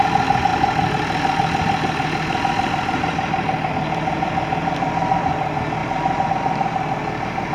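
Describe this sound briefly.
A tractor's diesel engine idling steadily, with a fast, even pulsing beat.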